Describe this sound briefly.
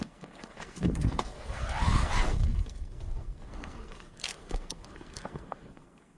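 Climbing rope running through a Petzl ZigZag mechanical friction device during a rappel. It makes a whine that rises in pitch as the descent speeds up, with heavy rumbling and rubbing noise.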